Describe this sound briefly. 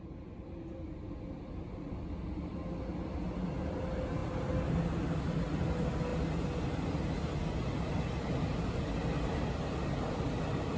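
Freight train of open-top gondola wagons rolling past.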